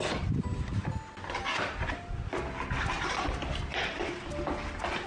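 Cardboard box being handled and pulled open by hand: irregular rustling, scraping and flapping of cardboard and packing paper, with one sharp snap about three and a half seconds in.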